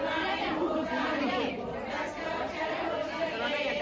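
Several women talking at once, an overlapping chatter of voices in a room.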